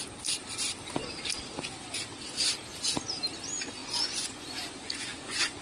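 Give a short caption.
Soft, irregular rustling and scratching of fingers mixing spice powders into a marinade on a banana leaf.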